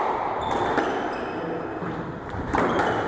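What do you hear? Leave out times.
Squash rally: the ball smacking off rackets and the court walls in sharp, echoing hits, some of them in quick pairs, with rubber-soled shoes squeaking briefly on the wooden floor between shots.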